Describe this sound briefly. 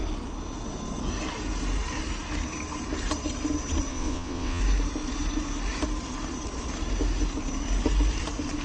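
Traxxas TRX-4 RC crawler driving slowly over gravel: the steady hum of its electric motor and gearbox, with scattered clicks and crunches of stones under the wheels.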